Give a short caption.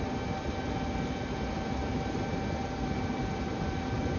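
John Deere combine harvester with a MacDon draper header running while it cuts wheat.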